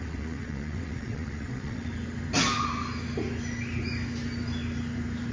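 Steady low rumble of background noise with a low hum, broken once by a single sharp knock a little under two and a half seconds in.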